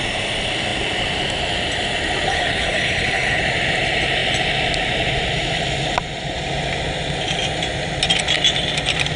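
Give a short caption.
Heard underwater.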